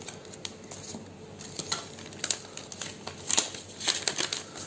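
Paper rustling and crinkling with scattered light clicks, as the pages of a printed instruction booklet are handled and turned.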